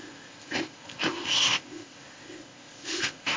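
Short, irregular rubbing and scraping sounds of plastic parts being handled as the resin vat of a resin 3D printer is lifted out of its housing.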